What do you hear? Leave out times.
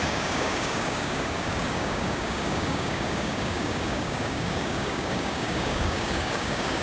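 Steady rushing noise of wind and sea waves, with wind buffeting the microphone.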